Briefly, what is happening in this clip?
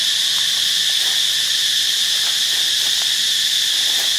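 Steady, high-pitched drone of an insect chorus, unbroken throughout.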